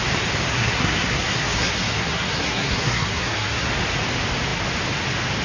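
Steady rushing of water over a river weir, with a few faint bird chirps in the first half.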